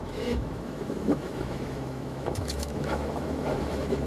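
Jeep Wrangler engine running under load as the Jeep is driven up a rocky slope, its low drone growing stronger about half a second in and again a second later. A few short, sharp knocks are heard as the tires work over loose rock.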